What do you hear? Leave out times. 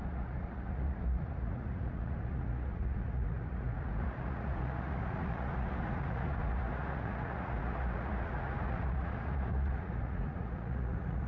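Road noise inside a moving car's cabin.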